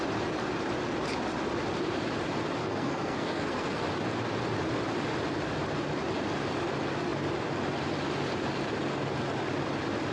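River rapids rushing over and between boulders: a steady, even wash of water.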